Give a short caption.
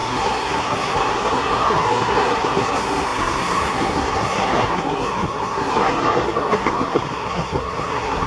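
Passenger coaches of an Indian Railways express train rushing past close by at speed.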